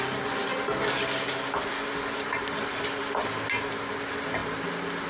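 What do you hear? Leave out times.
Wooden spoon stirring simmering ground-beef chili in a stainless steel pot, the sauce sizzling steadily, with scattered knocks of the spoon against the pot.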